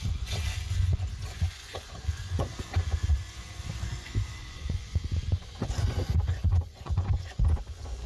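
Handling noise: fingers and a hand-held tool rubbing and knocking against the camera's microphone. It makes an uneven low rumble with scattered clicks and taps.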